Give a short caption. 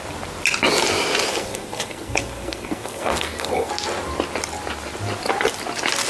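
A person eating: biting into and chewing a slider sandwich on a soft bun, with many small mouth clicks and crunches throughout.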